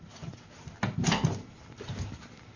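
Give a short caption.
A cat pawing and batting at a sliding glass door, making a run of irregular taps and knocks on the glass and frame.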